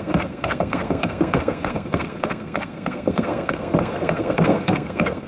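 Wire whisk beating mashed potatoes by hand in a metal bowl, its wires clicking and scraping against the bowl in a steady rhythm of about four strokes a second.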